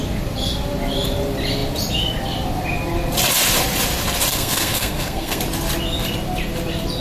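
Dry dead leaves and twigs crackling and rustling as a kitten pounces into a pile of them, loudest in one burst about three seconds in, with lighter rustles after. Faint bird chirps in the background.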